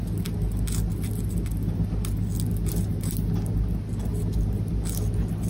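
White-bellied caique biting and chewing a fresh pea pod held in its foot: faint, irregular little crunches and clicks of the beak, over a low steady hum.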